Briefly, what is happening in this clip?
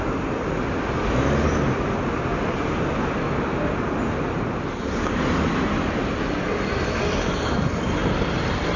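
Steady city traffic noise: many cars running and passing in slow, congested street traffic.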